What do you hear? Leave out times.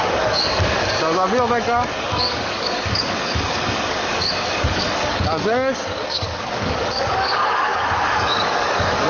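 A basketball being dribbled and bounced on a wooden hall floor during play: repeated low thumps throughout, mixed with players' voices in a large, reverberant hall.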